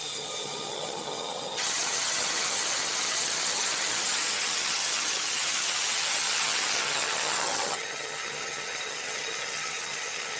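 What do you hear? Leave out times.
F-35B Lightning II's F135 jet engine running on a carrier deck: a steady loud rush with several high whining tones.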